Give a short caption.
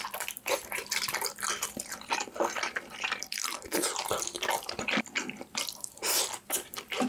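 Close-miked wet chewing and crunching of braised kimchi (kimchi-jjim), a dense, continuous run of small crackles and clicks from the mouth.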